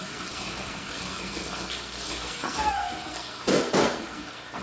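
Steady running-water noise of the aquarium's filter and aeration bubbles. About three and a half seconds in, two short, loud sounds come in quick succession, a third of a second apart.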